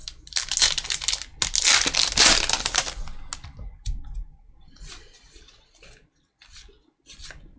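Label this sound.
foil wrapper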